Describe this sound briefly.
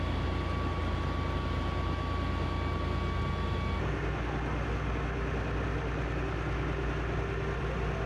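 Fire engine's diesel engine running steadily.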